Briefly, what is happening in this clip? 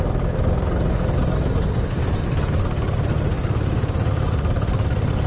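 Go-kart engine running hard at speed on track, heard from a helmet-mounted camera: a loud, steady, rattling drone.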